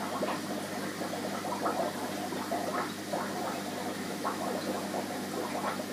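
Aquarium air stone bubbling, a constant stream of air gurgling up through the water and popping irregularly at the surface, over a steady low hum.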